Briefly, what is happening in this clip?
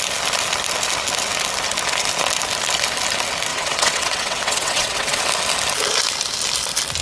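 Garlic chive and shrimp pancakes (buchujeon) frying in oil in a pan: a steady crackling sizzle.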